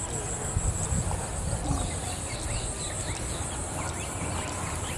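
Outdoor paddy-field ambience: many short chirps of small birds over a steady high-pitched insect drone, with a low rumble underneath.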